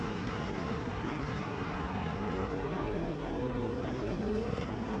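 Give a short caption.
Onboard sound of the Lotus 79 Formula 1 car's Cosworth DFV V8 engine running hard on track. The engine note climbs and drops repeatedly with throttle and gear changes.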